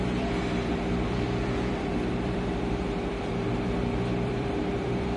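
Steady mechanical hum: a low drone with a steady higher tone over it, unchanging throughout.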